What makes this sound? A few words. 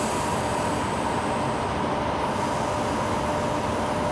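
electric locomotive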